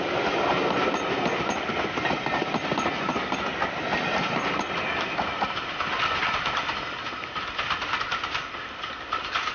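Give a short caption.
Steam locomotive and its train of coaches running past, with wheels clicking rhythmically over the rail joints and a steady high whine under the clatter of the coaches, fading as the train draws away.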